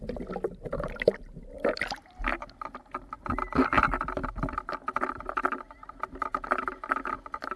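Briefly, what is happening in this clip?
Sound recorded underwater in shallow sea water: a steady hum of several held tones with knocks over it.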